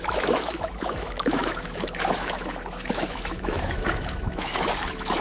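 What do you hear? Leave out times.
A hooked trout thrashing in shallow water, a run of irregular splashes.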